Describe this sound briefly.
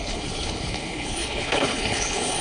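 Electric radio-controlled touring cars' high-pitched motor whine, rising and falling as they accelerate and brake around the track.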